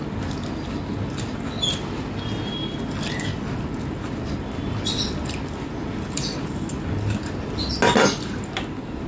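Eating by hand from a steel plate: fingers mixing rice and mutton curry, with faint wet clicks and scrapes, and one sharp, louder clink about seven and a half seconds in.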